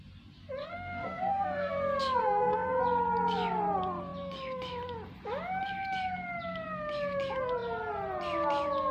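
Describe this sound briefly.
Young kittens meowing: long drawn-out calls, each sliding slowly down in pitch, two or more voices often overlapping, with two short pauses between bouts.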